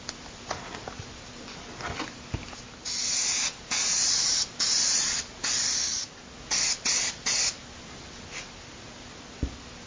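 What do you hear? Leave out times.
Aerosol can of 3M Super 77 spray adhesive spraying in hissing bursts.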